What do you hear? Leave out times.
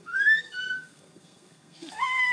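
A baby's high-pitched squeals.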